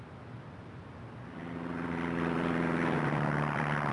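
Propeller aircraft engine hum fading in from about one and a half seconds in and growing steadily louder.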